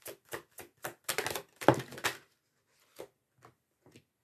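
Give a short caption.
A deck of Soul Truth oracle cards being shuffled by hand.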